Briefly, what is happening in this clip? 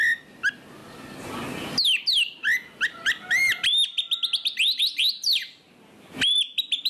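Orange-headed thrush singing loudly.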